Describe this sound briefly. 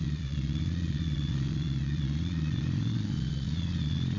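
ATV (quad) engine running and revving, its pitch rising and falling several times.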